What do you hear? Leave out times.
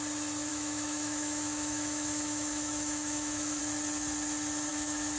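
CNC router spindle milling 20 mm C250 aluminium tooling plate with an end mill: a steady cutting tone over the steady hiss of the mist-coolant air nozzle.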